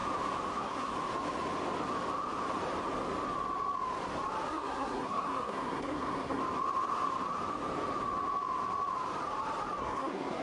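Howling wind: a steady rush with a whistle that wavers slightly in pitch.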